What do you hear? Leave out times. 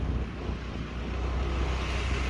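Wind buffeting the microphone of a rider on a moving scooter, with road and engine noise underneath.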